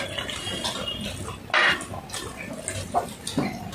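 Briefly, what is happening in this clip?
Ceramic plates and bowls clinking and knocking on a glass tabletop while people eat rice by hand, with a few sharp clinks.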